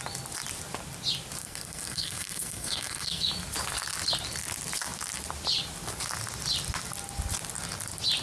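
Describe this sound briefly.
Small birds chirping repeatedly outdoors.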